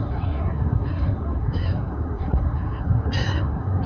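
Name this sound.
birds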